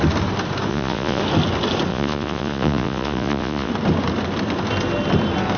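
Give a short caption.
Heavy rain drumming on a car's roof and windshield, heard from inside the cabin as a dense, steady patter of many small drop impacts, over the low rumble of the car moving along the waterlogged road.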